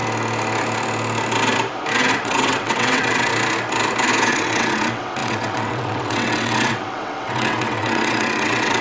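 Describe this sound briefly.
Small stepper motor of a salvaged CD/DVD drive's laser sled, driven through an H-bridge, buzzing and rasping in irregular stop-start bursts as its speed follows the mouse's sideways movement.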